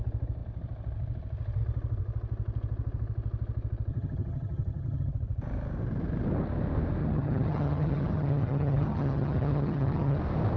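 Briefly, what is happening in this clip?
KTM Duke motorcycle engine heard from the rider's helmet.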